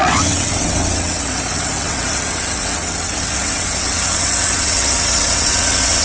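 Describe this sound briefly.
Wood-Mizer hydraulic portable band sawmill.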